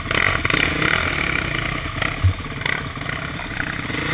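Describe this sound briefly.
Dirt bike engine running and revving up and down with the throttle while riding a dirt trail, heard from on the bike with wind noise on the microphone.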